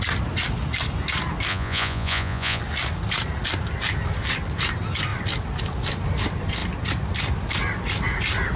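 A knife scraping the scales off a large rohu fish in quick, regular strokes, about three short rasps a second, over a steady low background rumble.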